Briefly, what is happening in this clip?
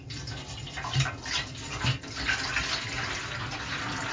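Dark liquid poured in a steady stream from a bottle into an empty metal loaf pan.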